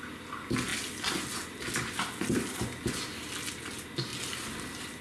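A hand squeezing and working tamale masa with red chile sauce in a stainless steel bowl: irregular wet squishing starting about a second in, with a few dull knocks from the bowl.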